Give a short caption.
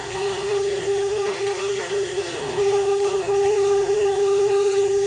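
High-speed spindle of a DIY CNC mill running with a steady whine while a small end mill engraves a round aluminium bar.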